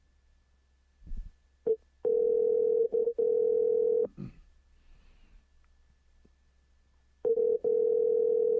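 Telephone ringback tone of an outgoing call ringing unanswered: two rings, each about two seconds long, with a pause of a few seconds between them. A short blip comes just before the first ring.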